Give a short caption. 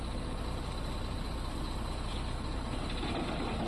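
Heavy diesel engines running steadily: a crawler excavator working its bucket through broken rock next to an idling tipper truck.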